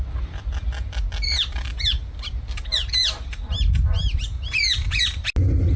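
A bird giving a rapid series of short, arching calls, several a second, over a low wind rumble on the microphone. The calls stop abruptly about five and a half seconds in.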